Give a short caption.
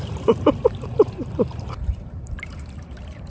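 Small waves lapping at a pebble shore, with scattered clicks of wet stones as a hand sifts through them.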